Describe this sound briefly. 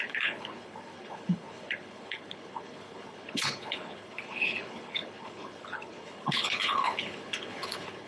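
Close-up mouth sounds of sucking and slurping on plastic freeze-pop sleeves.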